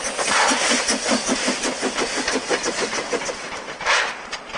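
Narrow-gauge Px48 steam locomotive moving slowly along the track, its exhaust chuffing in a quick, regular beat of about four a second. One louder chuff of steam comes about four seconds in.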